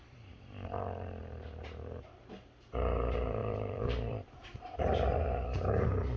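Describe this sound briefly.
A dog growling over its chew stick as a hand reaches to take it, a warning to keep off.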